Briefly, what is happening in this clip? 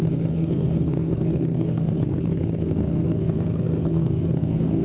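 Cabin noise of a Boeing 747-406 in its climb: the engines and airflow make a loud, steady drone with a constant low hum.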